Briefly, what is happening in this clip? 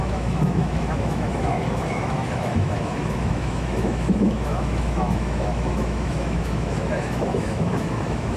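Tobu Tojo Line commuter train running at speed, heard from inside the carriage: a steady low rumble.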